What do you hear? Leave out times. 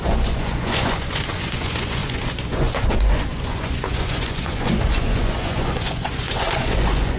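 Gloved hands squeezing and crumbling handfuls of crushed pasted gym chalk. The chunks crunch and crackle irregularly as they break and fall back onto the pile, with dull low thumps now and then.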